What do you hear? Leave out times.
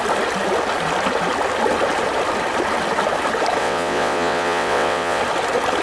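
Steady rushing of flowing water, like a stream.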